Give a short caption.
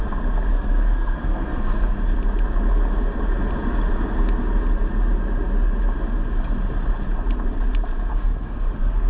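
Off-road vehicle driving on a dirt road: a steady, loud mix of engine, tyre and wind noise with deep rumble, and a few faint clicks.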